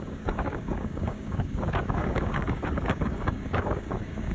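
Loud, gusty wind buffeting the phone's microphone aboard a moving open boat.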